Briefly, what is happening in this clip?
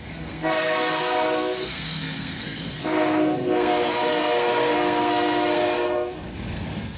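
Union Pacific freight train passing: the lead diesel locomotive's air horn sounds six blasts, the last three loudest and the final one the longest, over the steady rumble of the locomotive engines and rolling wheels.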